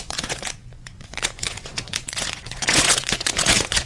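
Crinkling of a thin plastic bag around a squishy toy as it is handled, an irregular crackle that grows loudest about three seconds in.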